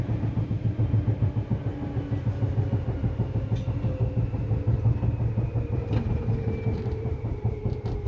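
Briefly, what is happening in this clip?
Seibu 2000 series electric train running, heard from inside the car above the line breaker: a steady low rumble with wheel-on-rail clatter, and traction motor and gear whine falling slowly in pitch as the train slows.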